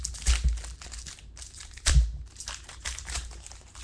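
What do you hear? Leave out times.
Foil trading-card pack wrappers crinkling and tearing as hands open and handle them.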